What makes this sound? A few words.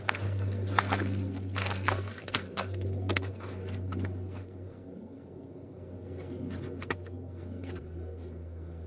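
footsteps in snow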